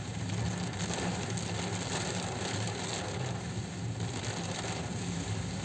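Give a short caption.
Steady road noise of a car driving on a wet road in heavy rain, heard inside the cabin: engine and tyres on the wet road, with rain falling on the car. It holds even throughout, with no single loud event.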